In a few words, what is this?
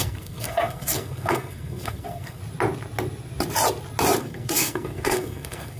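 spatula in pan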